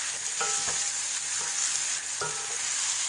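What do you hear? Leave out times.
Chicken pieces with ginger-garlic paste sizzling steadily in hot oil in a pan.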